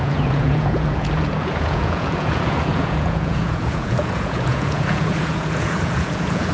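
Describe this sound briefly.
Steady wind noise on an action camera's microphone over gently lapping shallow sea water.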